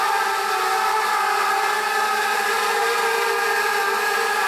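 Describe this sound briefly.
A mini hexacopter's six inverted motors and propellers whirring steadily as it hovers.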